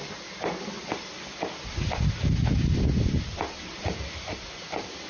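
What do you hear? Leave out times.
A kitchen knife slicing green chillies on a wooden chopping board: sharp taps of the blade on the board at an uneven pace. A low rumble swells and fades several times behind them.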